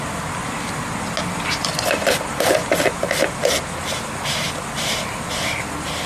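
A screw-top plastic lid being put on a plastic tub: a quick run of light clicks and snaps over about two seconds, then a little faint rubbing.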